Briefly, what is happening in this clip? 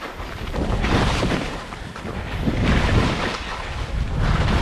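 Skis hissing and scraping through chopped-up snow as a skier sets off downhill, with wind rushing over the camera microphone.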